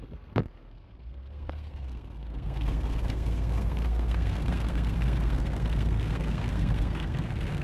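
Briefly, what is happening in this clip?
Rain falling on a car, with the car's engine and tyres running on a wet road, heard from inside the cabin as a steady noise over a low rumble.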